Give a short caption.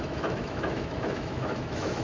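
Railway transporter carrying a horizontal Soyuz rocket rolling along the track: a steady rumble with regular clicking of wheels and running gear.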